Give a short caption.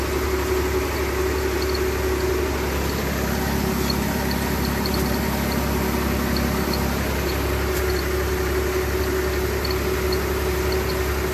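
IMT 539 tractor's three-cylinder diesel engine running steadily while the tractor drives across a field, heard from inside the cab.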